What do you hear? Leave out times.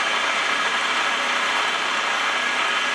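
A milling machine spindle runs at high speed while a small end mill cuts a keyway groove in a steel shaft. It is a steady whine with several held high tones over an even hiss.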